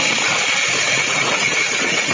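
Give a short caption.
Electric angle grinder running with an abrasive disc while a steel rod is pressed against the wheel; the motor's pitch sags and recovers several times under the load, over a grinding hiss.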